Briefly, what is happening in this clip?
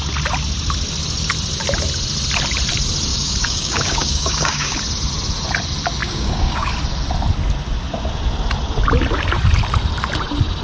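Kayak paddle strokes beside a Wilderness Systems Tsunami 120 sea kayak: scattered small splashes and water drips with light trickling, over a steady low rumble.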